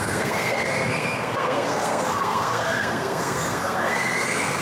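Electric RC off-road buggies racing, their motors and drivetrains whining in several overlapping tones that rise and fall in pitch as the drivers work the throttle.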